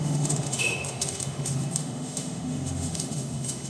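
Light crinkling and rustling clicks from a plastic spice packet being handled and shaken over a plate of gram flour, over a steady low hum, with a brief high squeak about a second in.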